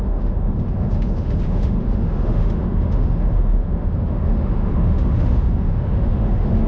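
Tyre and road noise inside the cabin of an electric Tesla Model 3 driving at speed on a track: a steady low rumble with no engine note.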